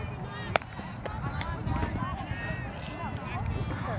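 A pitched softball smacking once into the catcher's mitt, sharp and short, about a second in, over players' voices calling out across the field.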